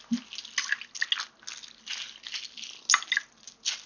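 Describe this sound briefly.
Close-up kitchen sounds of juice and water: drips and small wet clicks as a lemon is squeezed, over a steady hiss from the gas burner heating a pot of water.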